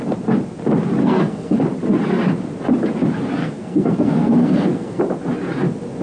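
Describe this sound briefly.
Footsteps and camcorder handling noise: a dense, irregular run of dull thumps and knocks.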